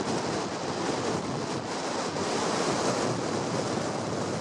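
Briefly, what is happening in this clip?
Wind and road noise from a moving car, heard through an open window.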